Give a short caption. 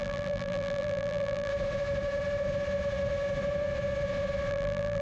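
Motors and propellers of a GepRC MOZ7 seven-inch long-range FPV quadcopter whining at a steady, unchanging pitch while cruising at constant speed, with wind buffeting the onboard GoPro's microphone as a low rumble.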